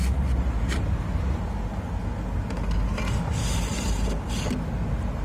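Knives being handled in a plastic knife block: rubbing and scraping of knife blades and handles against the slots, with a sharp click about half a second in and a louder click near the end. A low rumble runs underneath.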